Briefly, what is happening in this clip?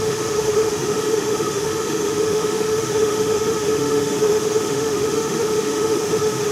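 Stuart 7A model steam plant running in steam.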